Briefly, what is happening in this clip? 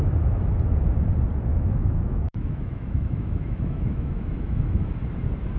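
Jet airliner engines giving a steady, deep rumble.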